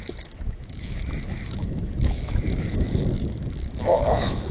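Wind buffeting the camera's microphone as a steady low rumble, with a brief louder sound about four seconds in.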